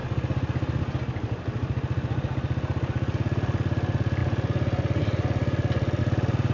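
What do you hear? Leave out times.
Vehicle engine running steadily as a low drone.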